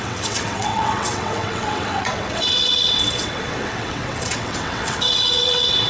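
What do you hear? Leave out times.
Vegetables being sliced on a boti, a curved blade fixed upright in a wooden base.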